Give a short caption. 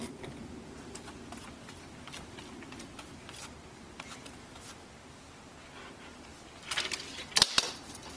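A child handling plastic toys and a plastic bucket on a paved patio: scattered clicks, knocks and clatters in several short bursts.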